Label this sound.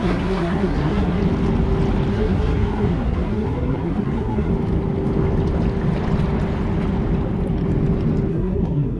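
boat engine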